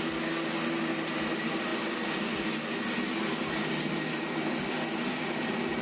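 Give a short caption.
Morphy Richards countertop jug blender running steadily at full speed, its motor whining as it purées soaked, peeled beans with tomatoes, peppers, onion and water into a thick wet paste.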